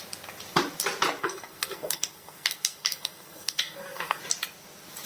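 Steel ladle stirring masala in an iron kadhai, knocking and scraping against the pan in a string of irregular sharp clinks.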